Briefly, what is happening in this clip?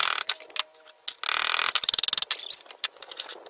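Nails being pried out of a pine birdhouse panel to take its sides off.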